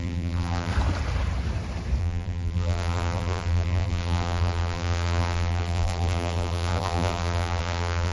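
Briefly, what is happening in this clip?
Wind buffeting the microphone over waves washing in, in repeated swells.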